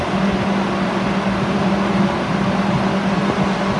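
Steady mechanical hum of running aquarium equipment: a low even tone over constant hiss.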